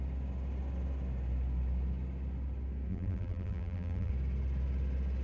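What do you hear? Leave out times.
Caterpillar 306 mini excavator's diesel engine running with a deep, steady drone while the boom and bucket are worked.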